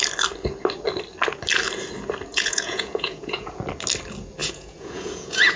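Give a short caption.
Close-miked mouth chewing crunchy food.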